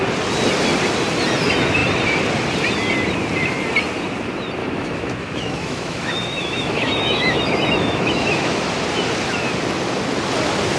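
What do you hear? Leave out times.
Small waves breaking and washing up on a sandy beach, a steady rush of surf that swells and ebbs.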